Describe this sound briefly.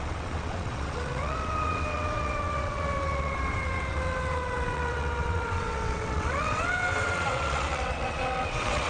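Fire engine siren approaching and getting louder: it winds up quickly.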